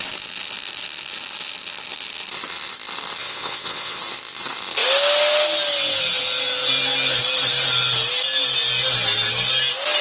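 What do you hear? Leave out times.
Metalworking in a workshop.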